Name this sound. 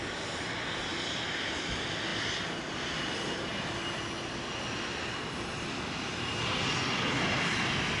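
jet engine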